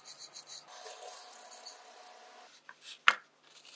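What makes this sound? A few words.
rubbing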